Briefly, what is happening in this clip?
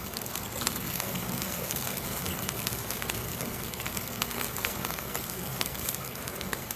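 Pork sizzling and crackling on a small charcoal grill over the steady rush of a mountain stream.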